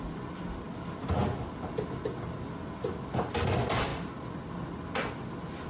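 A few scattered knocks and clunks of things being handled in a kitchen, with cupboard doors shutting, the loudest cluster about four seconds in.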